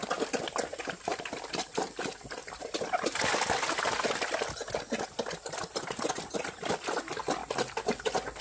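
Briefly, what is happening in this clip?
Pigs eating wet swill from a trough: a continuous wet slurping and chomping that swells and fades several times.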